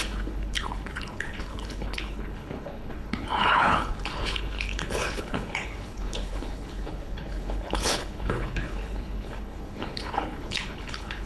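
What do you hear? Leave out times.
Two people chewing and eating pork curry and rice with their hands: wet mouth clicks, smacks and crunching throughout.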